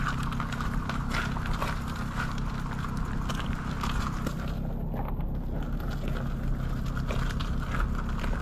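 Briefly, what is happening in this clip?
Footsteps on a wet dirt path in the rain, with a steady low rumble of machinery and traffic and rain noise on the microphone.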